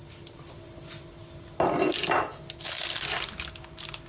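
Two sharp knocks about two seconds in, then a metal slotted turner cutting into and scraping under baked hachis parmentier on a parchment-lined baking tray, the paper crinkling, with small clicks.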